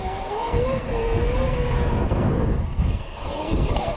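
Electric dirt bike's motor whine, climbing in pitch as it pulls and holding, dropping away about halfway, then climbing again near the end. Wind buffets the helmet microphone at riding speed.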